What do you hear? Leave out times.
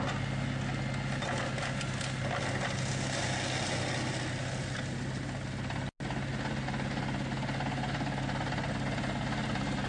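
Mahindra OJA 2130 4WD tractor's diesel engine running steadily under load, driving a Shaktiman mini mulcher. Bursts of crackling several times as the mulcher's flails shred dry coconut fronds.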